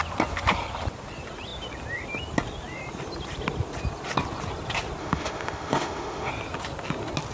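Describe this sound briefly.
Tennis balls struck by a racket and bouncing on a hard court.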